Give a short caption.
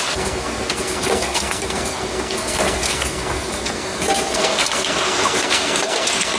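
Tinplate can production line machinery running, a steady mechanical din with dense, irregular clicking and clattering of metal parts and cans.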